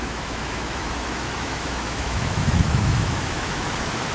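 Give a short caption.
Steady wind noise outdoors.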